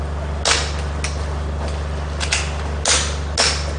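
Airsoft guns firing single shots: four sharp cracks at uneven intervals, with a couple of fainter shots between them, over a steady low hum.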